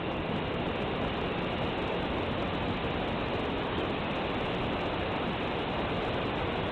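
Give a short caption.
Airflow rushing over the onboard camera of a Multiplex Cularis electric RC glider in flight, with a steady hum from its electric motor and propeller underneath.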